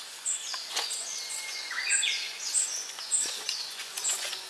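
Small songbirds calling: many thin, high-pitched short notes and short falling notes, with a stepped falling run of notes a little after one and a half seconds in. A few light clicks sound around one second and three seconds in.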